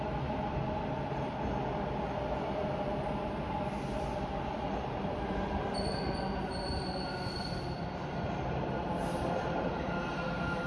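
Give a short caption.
Bombardier T1 subway train running through an underground station, its wheels squealing in short high tones.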